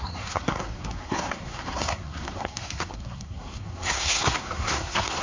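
Footsteps through dry grass and fallen leaves, with irregular crackles and snaps of dry vegetation underfoot and a louder rush of noise about four seconds in.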